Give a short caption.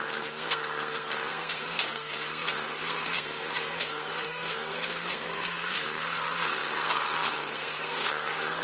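Backpack brush cutter engine running steadily at working speed while the cutting head mows weeds, with frequent sharp ticks throughout.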